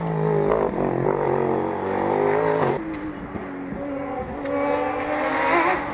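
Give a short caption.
Open-cockpit sports-prototype race car engine, loud and close.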